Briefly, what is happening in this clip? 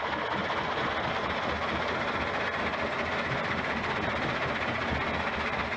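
Quarry conveyor belt running and tipping crushed stone off its head end into a chute: a steady, loud, dense clatter of rock falling over steady machinery noise.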